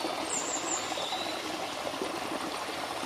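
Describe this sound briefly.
Steady running water, like a forest stream, with a few short bird chirps now and then.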